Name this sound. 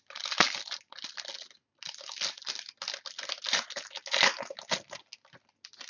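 card pack wrapper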